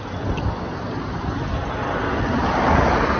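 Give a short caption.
A vehicle passing by.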